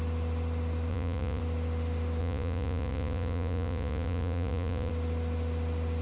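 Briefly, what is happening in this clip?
XCMG truck crane's diesel engine running with a steady drone.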